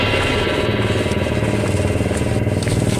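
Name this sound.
engine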